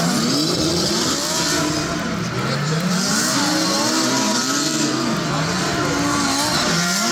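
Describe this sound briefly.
Several DTM GT3 race cars doing donuts and burnouts: engines revving hard in repeated rising sweeps that fall back and climb again, over and over, with tyres squealing as they spin.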